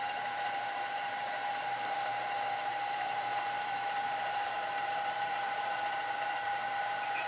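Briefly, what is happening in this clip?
Milling machine spindle running with a steady whine as a boring bar feeds down into a brass steam engine cylinder.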